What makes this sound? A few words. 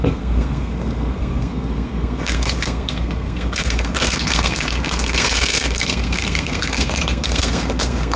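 snack wrapper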